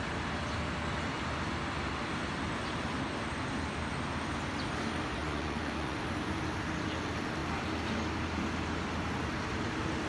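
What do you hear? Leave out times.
Passenger coaches of a State Railway of Thailand train rolling past a station platform.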